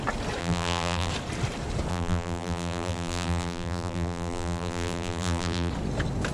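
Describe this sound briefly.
Steady wind rumble on the microphone with water lapping at a rocky shore, over scattered light clicks and rattles from a spinning reel being wound in.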